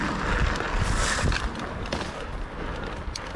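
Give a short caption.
BH Lynx Race mountain bike rolling over a rough trail: tyres on dirt and rock.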